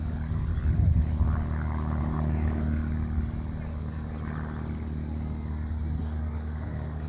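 A steady, low engine drone, with a brief gust of wind buffeting the microphone about a second in and a short knock near the end.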